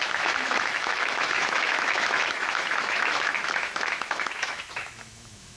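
Audience applauding: dense clapping from many hands that dies away about five seconds in, leaving quiet room tone.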